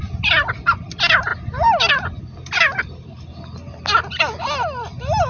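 Francolins (teetar) calling: a rapid run of loud, ringing calls, each sliding down in pitch, coming about every half second with a short lull midway.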